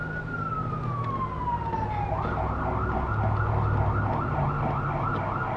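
Emergency vehicle siren: a long wail peaks and falls away, then about two seconds in it switches to a rapid yelp. A low steady hum runs underneath.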